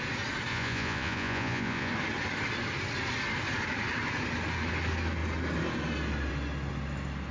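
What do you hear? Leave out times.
LHB passenger coaches of a Rajdhani Express running past at speed, with loud rolling and rushing noise.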